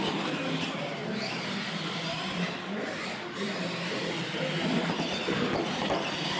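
Radio-controlled monster trucks driving on a concrete floor: electric motors and gears whining, with the pitch rising about a second in, over the rolling of their tyres.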